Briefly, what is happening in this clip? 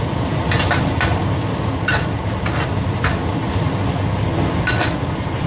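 Stir-frying in a wok: oil sizzling steadily while a metal spatula scrapes and clinks irregularly against the pan as the food is turned.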